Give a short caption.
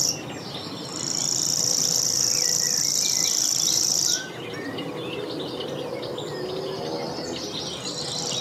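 Common grasshopper warbler reeling.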